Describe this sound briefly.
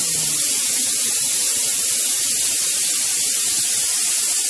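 Pressure cooker whistling: pressurised steam hissing out loudly and steadily under the Bajaj cooker's weight valve, the whistles counted to time cooking rajma.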